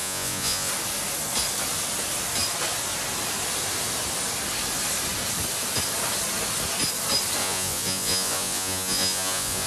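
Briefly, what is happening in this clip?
Sheet-metal laser cutting machine at work: a steady high hiss of the cutting head's assist-gas jet, with short high pips here and there and faint clicks.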